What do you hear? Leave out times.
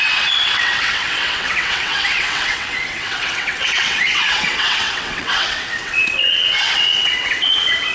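A group of crimson rosellas singing and chattering: many short, clear, bell-like whistled notes at varied pitches among chattering calls.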